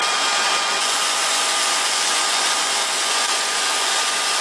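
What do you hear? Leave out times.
Steady hiss of engine-room machinery and ventilation noise.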